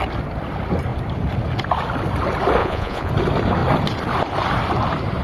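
Wind buffeting the microphone and sea water washing around a small outrigger fishing boat's hull, a steady rushing noise with a few light knocks.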